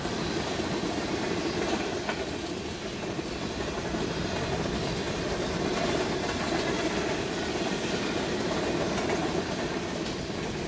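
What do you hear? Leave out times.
A freight train of tank cars and covered hopper cars rolling steadily past, its wheels running loudly on the rails.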